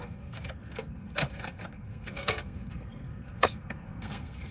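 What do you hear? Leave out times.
Camp cookware and utensils clinking and knocking as tea is prepared: scattered single clinks.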